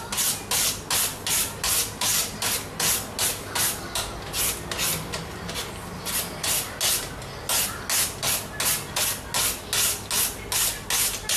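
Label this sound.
vegetable shredder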